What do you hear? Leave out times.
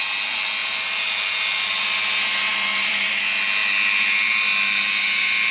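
A few knocks and clicks.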